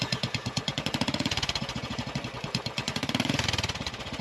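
A Royal Enfield single-cylinder motorcycle engine, just started, idling with an even thump, blipped up twice, about a second in and again about three seconds in.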